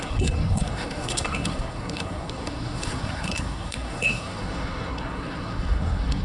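Metal rope-access gear (carabiners and rigging hardware) clinking and jingling in scattered light clinks as it is handled. Low rumbling on the microphone about half a second in and again near the end.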